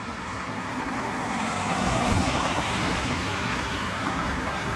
Sound effects > Vehicles
Recording of a car near a roundabout in Hervanta, Tampere, Finland. Recorded with an iPhone 14
automobile, outside, vehicle, car